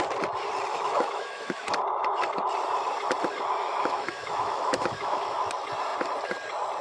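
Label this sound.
RC truck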